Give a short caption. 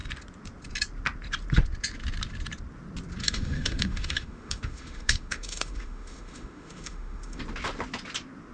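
Small parts and tools being handled during a graphics card teardown: irregular light clicks and metallic clinks of screws, screwdriver and card parts, over a low steady hum.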